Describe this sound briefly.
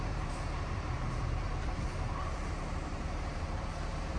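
Cummins L9 450 hp diesel engine of a Class A motorhome starting at the push of a button and settling into a steady low idle of about 720 rpm, heard from the driver's seat.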